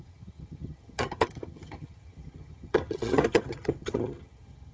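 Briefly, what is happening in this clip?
Kitchen handling sounds: sharp clicks and clatter of a kettle and a hand-pump milk frother being handled on a counter.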